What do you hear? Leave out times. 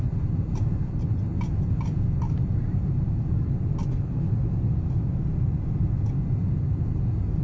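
Steady roar of a Boeing 747's engines and rushing air heard inside the passenger cabin on the landing approach, mostly a deep rumble.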